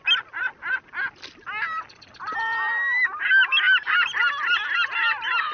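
A flock of geese honking: short calls a few a second at first, thickening into a dense, overlapping chorus about halfway through.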